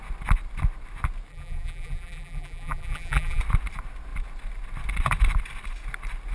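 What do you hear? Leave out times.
Mountain bike ridden fast over dirt singletrack, heard through a mounted action camera: rolling tyre rumble and wind on the microphone, with frequent sharp rattles and knocks from the bike and camera mount jolting over bumps.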